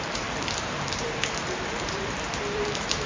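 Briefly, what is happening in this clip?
Steady rain falling on wet tiles.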